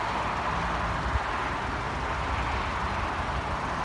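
Wind buffeting the microphone over a steady rushing background noise, with no distinct event.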